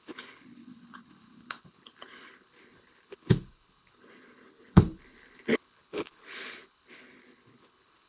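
Two sharp thumps about a second and a half apart, the second the louder, with only faint sounds around them.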